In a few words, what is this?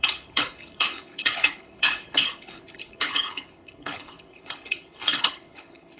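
cutlery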